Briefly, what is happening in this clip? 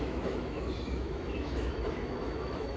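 New York City subway train running through the station: a heavy rumble with sharp clicks of wheels over rail joints.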